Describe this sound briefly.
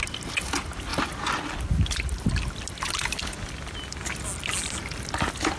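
Hands sloshing and squelching through shallow muddy water and soft mud, with irregular small splashes and wet slaps.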